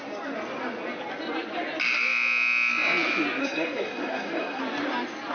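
Gymnasium scoreboard horn sounding once, a loud steady buzz for about a second starting about two seconds in, over crowd chatter; it signals the end of a timeout.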